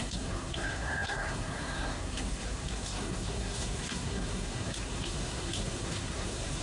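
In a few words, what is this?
rooster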